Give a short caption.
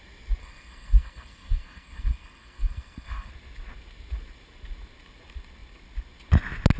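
Footsteps on a trail jolting a body-worn action camera.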